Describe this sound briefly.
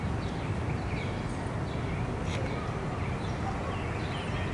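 Steady low city background rumble, with small birds chirping on and off throughout.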